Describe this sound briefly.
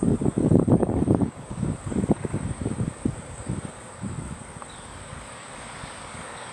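A steady, high-pitched insect drone runs throughout.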